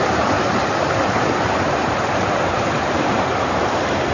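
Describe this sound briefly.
Shallow river flowing over a rocky riffle.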